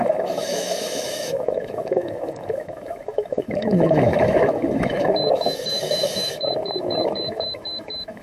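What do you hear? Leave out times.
Scuba diver breathing underwater through a regulator.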